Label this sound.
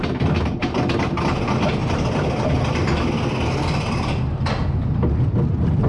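roller coaster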